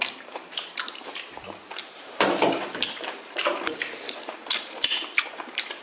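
Close-up chewing of raw sea bream sashimi: many short, wet mouth clicks and smacks.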